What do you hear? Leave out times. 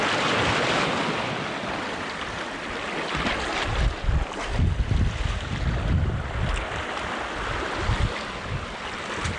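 Small sea waves washing over a rocky shoreline, swelling and easing.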